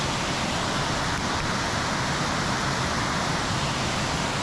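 Steady rush of a small waterfall cascading through a rock channel into a pool.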